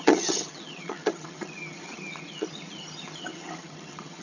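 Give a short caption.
Small birds chirping in the background, repeated short calls falling in pitch. Over them come scattered clicks and rustles as nitrile gloves are pulled on.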